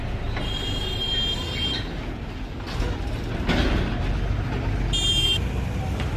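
Mahindra tractor's diesel engine running with a low rumble as it passes close by pulling a loaded trolley. A vehicle horn sounds for about a second and a half about half a second in, and a short horn toot comes about five and a half seconds in.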